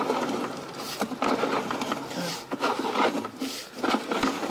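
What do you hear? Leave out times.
Sewer inspection camera's push cable being fed down the drain line: irregular knocks, clicks and scraping as the rod and camera head move along the pipe.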